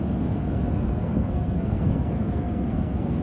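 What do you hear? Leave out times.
Steady low rumble of the tugboats' and ferry's engines working as the ferry is manoeuvred, with a faint steady hum above it.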